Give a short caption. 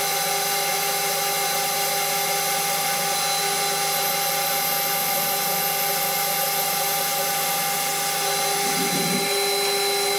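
Small metal lathe running steadily under power, its motor and gearing giving an even whine, while a small part is turned and filed in the chuck.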